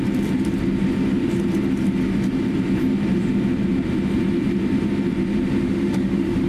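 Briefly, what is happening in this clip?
Steady cabin noise inside a Boeing 787-8 airliner as it taxis: an even low rumble with a faint steady whine above it, unchanging throughout.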